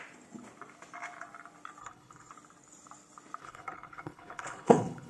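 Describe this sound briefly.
Ice cubes clinking and rattling against the steel inside of an insulated tumbler of iced coffee, a run of small ringing clicks.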